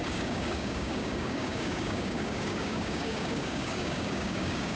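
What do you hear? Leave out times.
Freight cars of a passing manifest train rolling by close at hand: tank cars, hoppers and boxcars making a steady, loud noise of steel wheels on the rails.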